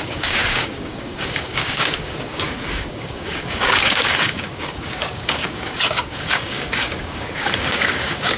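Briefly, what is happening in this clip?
Leafy branches rustling and twigs snapping sharply now and then as they are pushed and woven into a stick frame by hand. A small bird chirps in the background in short runs of quick rising notes, repeated several times.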